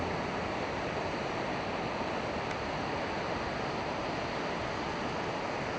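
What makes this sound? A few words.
dam spillway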